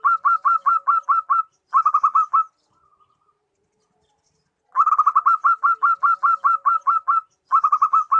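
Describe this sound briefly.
Female zebra dove (perkutut) calling to attract a male.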